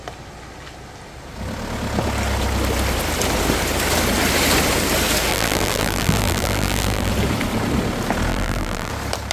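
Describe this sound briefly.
Mitsubishi Pajero's DI-D turbodiesel engine pulling the SUV through a shallow river, with water splashing and rushing around the tyres.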